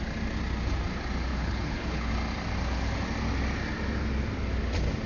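Parked fire engine's diesel engine idling with a steady low rumble. A single sharp knock comes about five seconds in.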